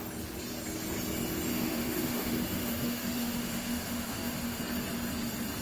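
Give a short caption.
Welly S-3 grain puffing extruder running steadily, a low machine hum over an even hiss, with its feed and cutter switched off while the last brown rice is pushed out of the flat nozzle.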